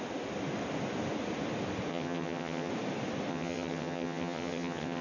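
Swift river current rushing steadily, a continuous noise of turbulent water.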